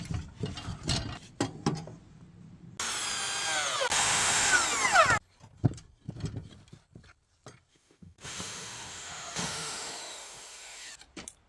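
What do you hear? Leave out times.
Power drill driving screws to fix wooden planks to a metal frame, in about four runs.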